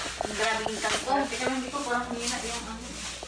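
Indistinct talking in a child's voice, close to the microphone.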